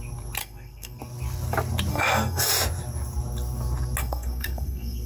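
A man breathes out or sniffs in two short, noisy breaths about two seconds in, over a faint low rumble.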